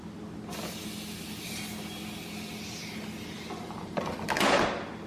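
A plastic blister package being handled and slid out of a metal toolbox drawer: a soft rustle, then one loud scrape about four and a half seconds in, over a steady low hum.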